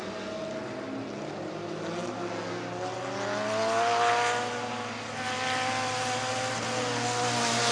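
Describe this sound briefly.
Several compact stock cars racing on a dirt oval, their engines climbing in pitch down the straights and falling off into the turns, swelling and fading as the pack laps past.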